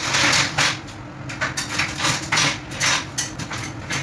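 Metal stepladder clanking and rattling as it is shifted into place and climbed: a run of short, sharp knocks and clatters, a few a second.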